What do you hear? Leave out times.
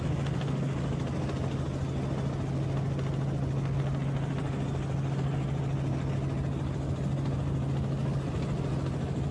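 Aircraft in flight heard from inside the cabin: a steady, unchanging engine drone with a strong low hum.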